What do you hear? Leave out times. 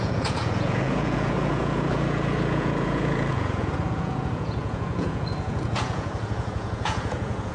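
Motor scooter on the move.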